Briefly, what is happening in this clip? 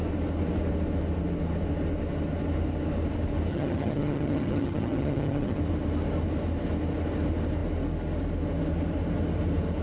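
Steady drone inside a moving Scania N250UD double-decker bus, dominated by the air-conditioning unit, which all but drowns out the engine, with a low hum of the running bus beneath.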